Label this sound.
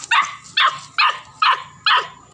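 dog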